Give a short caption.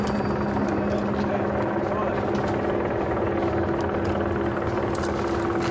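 Steady engine drone with a constant hum, over outdoor background noise and a few faint clicks.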